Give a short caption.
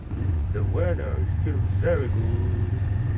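Small motorcycle engine running at low speed as the bike rolls slowly along, steady throughout.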